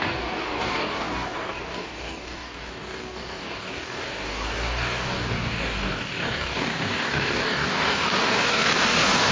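Passenger car driving over the level crossing and past: a low engine hum comes in about four seconds in, then tyre and road noise swells to its loudest near the end. One sharp click just after the start.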